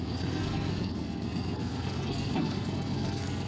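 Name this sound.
truck engine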